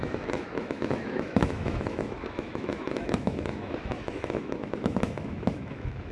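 Aerial firework shells bursting in quick succession: a run of sharp bangs over continuous crackling. The loudest bang comes about one and a half seconds in.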